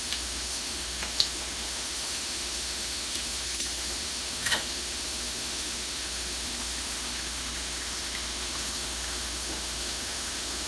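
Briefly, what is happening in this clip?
Samosas deep-frying in hot oil: a steady, even sizzle with a few small pops and crackles.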